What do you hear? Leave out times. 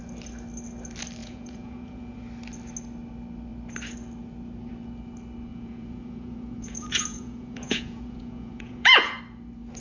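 Shih Tzu puppy playing on a fabric dog bed: scattered rustling and scuffling.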